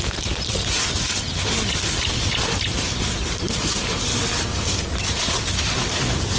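Hands scraping and pressing dry, crumbly soil to firm it around a newly planted seedling: a continuous run of soft scrapes and crunches over a low rumble.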